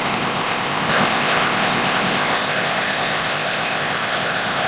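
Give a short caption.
9-ton hydraulic log splitter running: a loud, steady motor hum that shifts in tone a few times.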